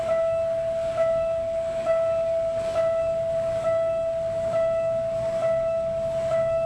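Level-crossing warning bell ringing, one steady tone struck again a little faster than once a second, nine strikes in all. Underneath it, the low hum of the approaching GE diesel locomotive's engine grows louder over the last few seconds.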